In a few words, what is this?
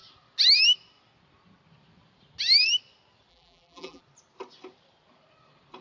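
canary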